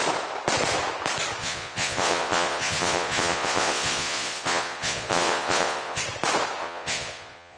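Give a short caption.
Consumer firework batteries (cakes) firing.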